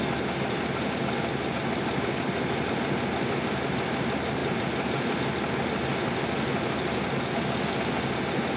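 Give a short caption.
Diesel locomotive engine running steadily at low revs, an even drone with no build-up in loudness.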